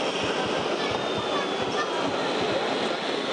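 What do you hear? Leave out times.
Steady, loud din of a crowd of many voices echoing in a large exhibition hall.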